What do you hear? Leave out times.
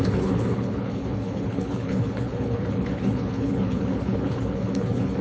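Gas stove burners running with a steady low rumble while a pot of water boils hard, with small crackles and pops of bubbling over it.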